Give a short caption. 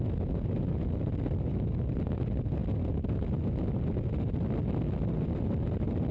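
Motorcycle cruising steadily on a paved road, heard from a camera mounted on the bike. The sound is a constant low rumble of wind on the microphone, mixed with engine and road noise.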